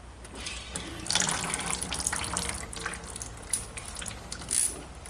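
Brake fluid and air spitting and hissing out of the opened front brake caliper bleeder screw of a 2006 Ford Escape into a catch can, with a short louder spurt near the end. The sputtering air in the fluid shows the line is still being purged of air.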